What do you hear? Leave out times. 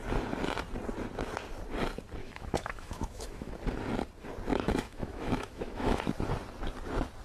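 A person biting and chewing porous freezer-frost ice: dry, crisp crunches.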